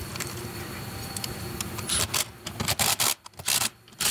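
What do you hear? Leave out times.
Hands handling a plastic wiring connector and metal parts at a car's gear-shift housing: scraping and scattered small clicks over a steady background hum.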